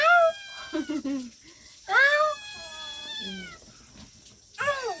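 A cat meowing three times, about every two and a half seconds, each meow rising then falling in pitch.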